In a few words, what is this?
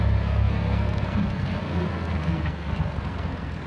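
tractor engine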